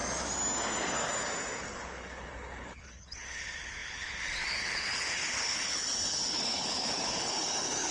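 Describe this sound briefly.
Electric ducted fan of an RC jet dragster whining under throttle.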